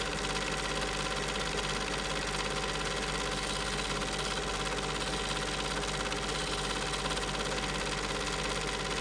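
A small motor running steadily, with a constant whirring tone that does not change.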